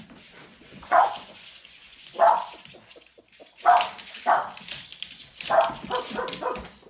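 Young Boston terrier barking, about nine or ten short, sharp barks a second or less apart, some coming in quick pairs.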